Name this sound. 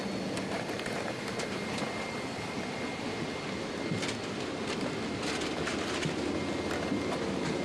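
aircraft cabin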